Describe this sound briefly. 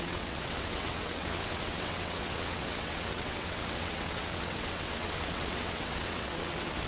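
Loud, steady static hiss, like white noise, filling the whole sound track without a break.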